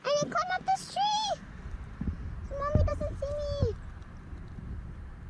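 A child's wordless, high-pitched vocal sounds, short squeals and hummed rising-and-falling notes, in two bursts, the second ending in one longer held note that falls away.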